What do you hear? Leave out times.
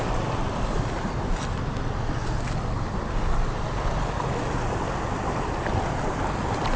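Stream water running steadily.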